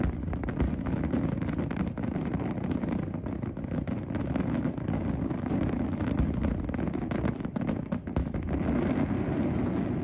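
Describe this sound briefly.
A continuous barrage of aerial fireworks bursting in the sky.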